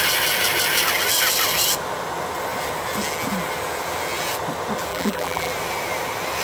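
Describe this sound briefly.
Electric nail drill with a sanding band grinding acrylic nails.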